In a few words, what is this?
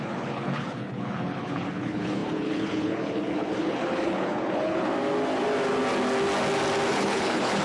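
race car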